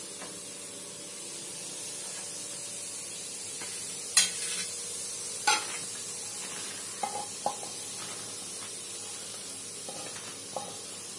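Fried potato cubes sizzling lightly on a dosa tawa as a steel spatula scrapes them off the pan. Sharp scrapes and taps of the spatula on the pan come about four and five and a half seconds in, with lighter ones after.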